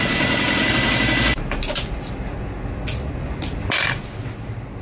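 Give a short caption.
Brother industrial lockstitch sewing machine running in two short bursts of rapid stitching, sewing a zipper onto a cashmere strip, with a steady whine under the needle strokes. A few sharp clicks follow.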